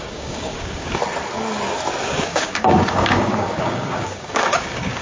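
Skateboard wheels rolling on smooth concrete, broken by several sharp clacks of the board striking the ledge and ground, the loudest about two and a half seconds in.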